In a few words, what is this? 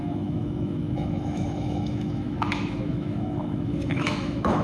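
cup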